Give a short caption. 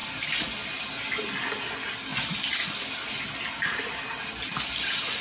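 Bathroom sink tap running with water splashing as hands rinse the face after a shave.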